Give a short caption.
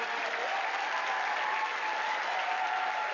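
Audience applauding steadily, with some cheering voices mixed into the clapping.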